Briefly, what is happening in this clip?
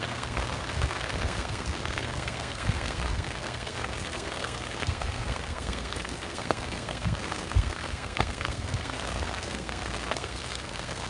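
Steady autumn rain falling and pattering on surfaces, many close drops ticking over an even hiss, with a low rumble underneath.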